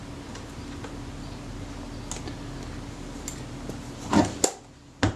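Small clicks and taps of fingers handling a Kodak Retina IIIS camera body, with a few sharper, louder clicks near the end, over a faint steady hum.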